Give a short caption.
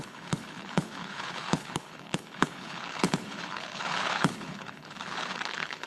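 Aerial fireworks in a rapid, continuous string of bangs with crackling between them: the grand finale of a fireworks display.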